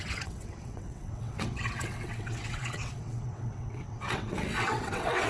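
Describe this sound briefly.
Water poured from a plastic measuring pitcher into a large pot of meat and gravy, in several separate pours.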